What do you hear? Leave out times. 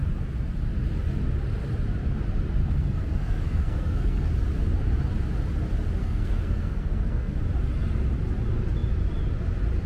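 Steady street traffic.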